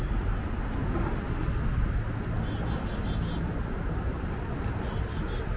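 Small birds chirping in short, scattered calls over a steady low outdoor rumble of city background noise.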